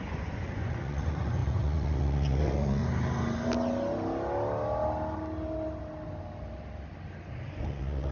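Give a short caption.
A performance car's engine accelerating hard.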